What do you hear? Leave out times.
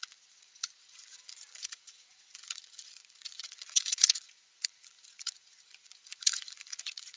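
Dense small clicks, crackles and hissing of sand and canola oil being poured and worked over the black pipes and metal fin plates of a homemade solar water heater.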